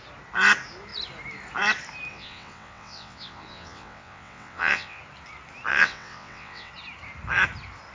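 Mallard hen quacking five times, loosely in pairs about a second apart, while her ducklings give faint high peeps throughout. A low dull bump comes near the end.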